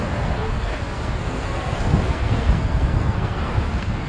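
Ocean surf washing against a rocky lava shoreline, with wind buffeting the microphone in a steady low rumble.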